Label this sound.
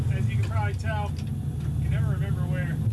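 car engine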